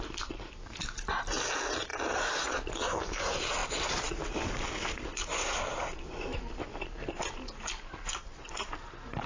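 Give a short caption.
Close-miked eating sounds of sesame-topped braised pork belly: biting and chewing, with frequent small crunches and crackles.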